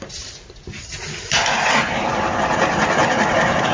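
A small handheld butane torch lights with a sudden click about one and a half seconds in, then burns with a steady hiss as its flame is passed over wet epoxy resin coasters.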